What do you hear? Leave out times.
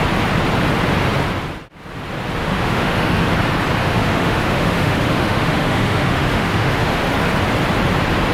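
Steady rush of a waterfall falling into a pool.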